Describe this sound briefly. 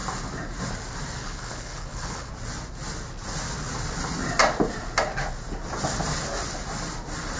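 Paint roller loaded with flat white top coat rolling across a textured drywall ceiling.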